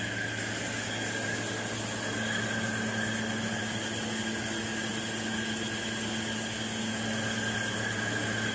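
Steady mechanical hum of running machinery, with several constant high whining tones over it. A lower hum joins about two seconds in.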